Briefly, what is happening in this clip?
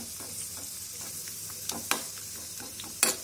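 Cashew nuts frying in ghee in a small kadai with a steady sizzle.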